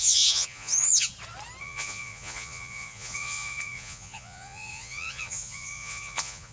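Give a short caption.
Baby long-tailed macaque crying in distress.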